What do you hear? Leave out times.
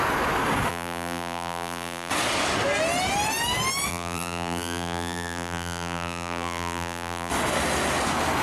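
Police siren wailing over steady road traffic on a wet road.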